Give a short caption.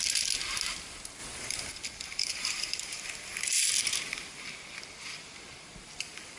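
Climbing rope being handled and pulled while a knot is tied around a pine trunk: a busy run of short rasps, rustles and clicks.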